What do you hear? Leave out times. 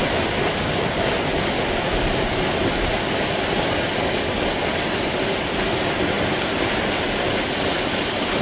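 Waterfall.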